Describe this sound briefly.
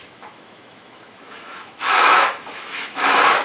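Blowing up a 16-inch pearl purple latex balloon by mouth: a couple of breaths.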